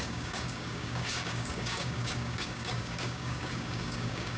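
Chicken and vegetables crackling in a frying pan, with irregular ticks and pops over a steady low hum, as chopped scallion and thyme are tipped in.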